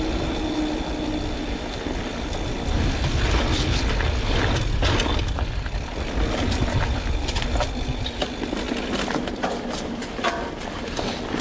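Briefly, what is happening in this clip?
Mountain bike descending a trail: a steady rush of wind buffeting the microphone over the rumble and rattle of the bike rolling over dirt and rock.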